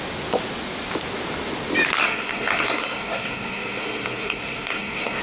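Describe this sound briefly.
Water spraying from a garden hose with a steady hiss while an Australian magpie bathes in the spray, with scattered sharp clicks and patters of splashing.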